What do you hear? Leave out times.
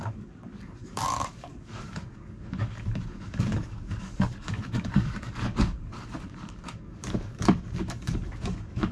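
A perforated metal cover panel being handled and fitted back into place in a cabinet: irregular knocks, clatters and scrapes of metal against the frame.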